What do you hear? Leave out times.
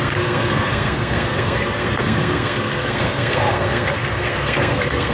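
Dog eating rice from a shallow metal pan, with scattered light clicks and ticks from the food and pan, over a steady low hum.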